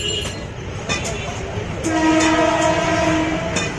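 A horn gives one long, steady blast starting about two seconds in and lasting about a second and a half, over a constant low background rumble. A few sharp clicks fall before and after it.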